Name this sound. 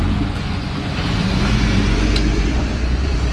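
vehicle engine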